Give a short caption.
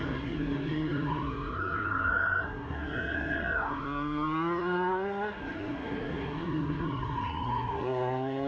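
Motorcycle engine revving hard and climbing through the gears, its pitch rising and dropping sharply at each shift.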